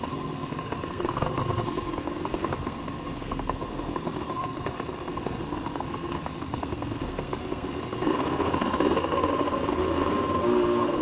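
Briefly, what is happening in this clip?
Dirt-bike engines running at idle.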